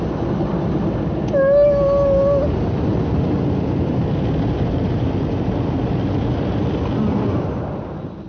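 Automatic car wash working over the car, heard from inside the cabin: a steady rush of water spray and brushes on the body that dies away near the end. About one and a half seconds in, a voice holds a wavering 'ooh' for about a second.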